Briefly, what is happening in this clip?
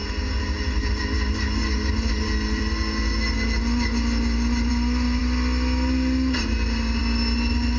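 Race car's engine heard from inside the cockpit under hard acceleration.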